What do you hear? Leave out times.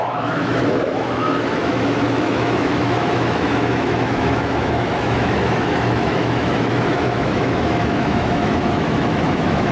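Water sprays from the overhead gantry of a PDQ Tandem RiteTouch automatic car wash onto a car during a rinse pass, a loud, steady hiss of spray on the bodywork.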